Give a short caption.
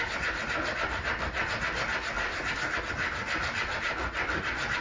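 Hacksaw cutting through a metal spindle in continuous back-and-forth strokes.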